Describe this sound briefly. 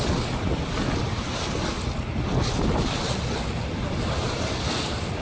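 Wind buffeting the microphone and water rushing and splashing past the hull of a moving boat, over a steady low engine hum.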